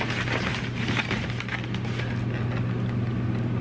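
A styrofoam takeout container being handled and shifted about, with many small scrapes and clicks, over a steady low hum.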